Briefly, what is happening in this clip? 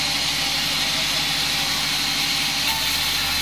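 Vertical band sawmill running steadily, its blade cutting lengthwise through a log as the log is pushed through by hand. The machine hum stays even throughout.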